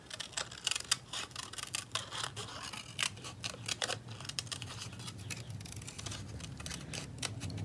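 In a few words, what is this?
scissors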